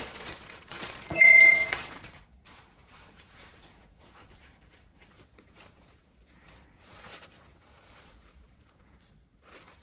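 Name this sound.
plastic bag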